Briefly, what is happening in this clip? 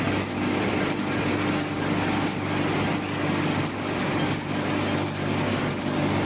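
Wood pellet production line machinery running steadily.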